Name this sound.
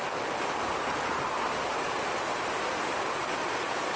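water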